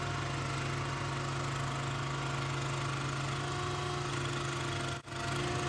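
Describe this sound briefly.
Steady engine drone of flight-line ground equipment running at a constant speed, with a low hum and a few fixed higher tones.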